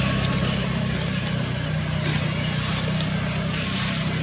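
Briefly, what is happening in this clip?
A motor vehicle's engine running at a steady low drone that slowly fades.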